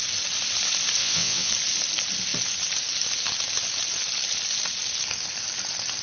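Beef strips frying in butter and sauce in a wok over high heat: a steady sizzle with scattered small pops.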